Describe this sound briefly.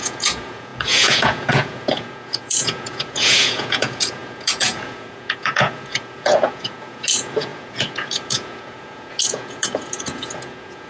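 A 00 Phillips screwdriver backing long screws out of a MacBook Pro's aluminium bottom case: short scratchy turning sounds and many small sharp clicks of metal on metal as the screws are worked loose and lifted out.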